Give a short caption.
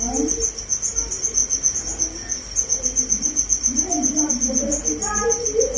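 Crickets chirping in a continuous high trill, with faint voices talking in the background.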